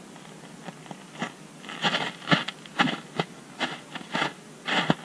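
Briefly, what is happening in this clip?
Footsteps on top of the ice heard from underwater below it.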